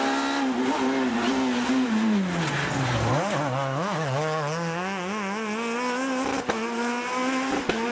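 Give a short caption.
Rally car engines, a Peugeot 207 rally car among them, revved hard, the pitch climbing and dropping over and over through gear changes.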